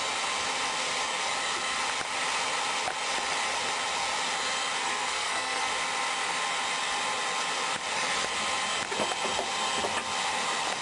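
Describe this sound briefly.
Electric heat gun blowing steadily, its fan and hot-air rush running without a break as it heats a PVC trowel blade to soften it for bending.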